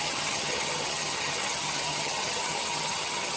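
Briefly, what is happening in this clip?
Sawmill band saw running and cutting lengthwise through a large teak beam: a steady mechanical whirr of blade and machinery.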